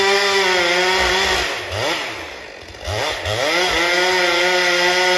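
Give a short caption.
Two-stroke Stihl chainsaw running at full throttle, cutting into an oak trunk.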